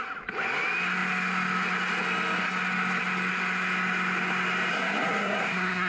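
Carving chainsaw running at high speed while carving a log. Its note dips briefly under half a second in as the throttle eases, then comes straight back up to full speed.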